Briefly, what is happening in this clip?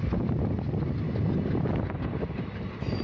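Indian Railways passenger coaches rolling past close by on a departing train, wheels clattering rhythmically over the rail joints.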